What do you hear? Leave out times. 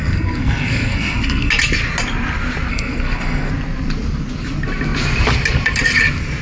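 Clothes hangers clicking and clinking on a metal clothing rail as shirts are flipped through and lifted off the rack.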